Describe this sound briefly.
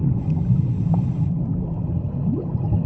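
Underwater sound of a scuba diver breathing on a regulator.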